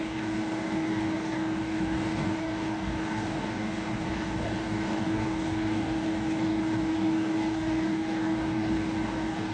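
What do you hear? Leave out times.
Steady hum of running refrigeration machinery.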